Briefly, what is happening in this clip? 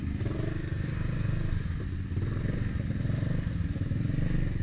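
ATV engine running steadily under load while driving through deep floodwater, with water splashing around the machine.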